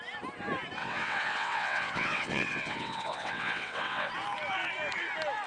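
Football spectators and sideline players yelling and cheering during a play, many voices overlapping. The shouting swells about half a second in and stays up.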